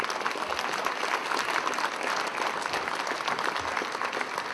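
Audience applause: many people clapping steadily, easing off slightly near the end.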